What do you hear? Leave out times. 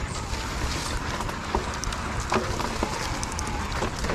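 Wind rushing over the microphone and tyres on a rough trail during a mountain bike ride, with many short rattles and knocks from the bike over bumps.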